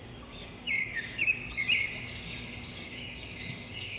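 Small birds chirping in the background, a quick run of short high chirps starting about a second in and continuing throughout.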